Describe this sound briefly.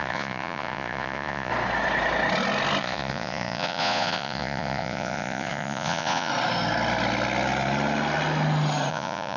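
Truck-like engine sound of remote-control construction machines at work.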